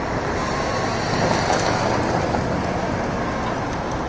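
Steady car noise, the engine's low rumble and road noise, heard from inside a car.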